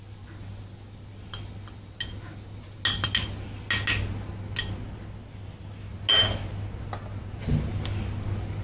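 Dishes clinking against a stainless steel mixing bowl as spices are tapped off a plate onto raw chicken: several sharp ringing taps, with one loudest clink about two-thirds of the way through.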